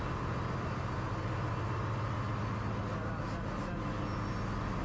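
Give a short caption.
Ship's machinery running below decks: a loud, steady drone with a deep hum underneath.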